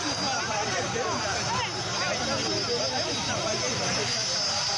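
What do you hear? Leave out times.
Many people talking and shouting at once over the steady noise of a helicopter's engine running, with a thin steady whine.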